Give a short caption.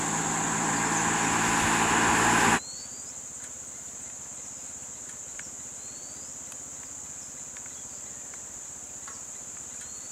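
Insects droning steadily on one high pitch.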